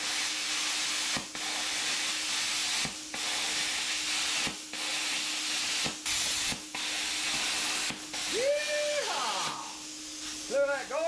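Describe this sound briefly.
Bestarc BTC500DP plasma cutter cutting rusty expanded steel mesh: a loud, steady hiss of arc and air with a hum underneath.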